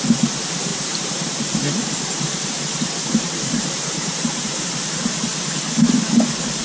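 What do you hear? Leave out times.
A bare hand and arm working in the wet mud of a mud crab burrow: irregular squelches and sloshes.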